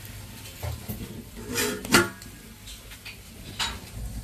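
Enamel cooking pot being set onto a concrete wood-fired stove, with a few metallic clanks of pot and lid; the loudest clank comes about two seconds in.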